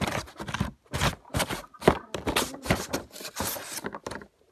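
Cardboard box and clear plastic packaging of a model train car being handled: a quick run of scrapes, rustles and clicks, pausing for about half a second near the end.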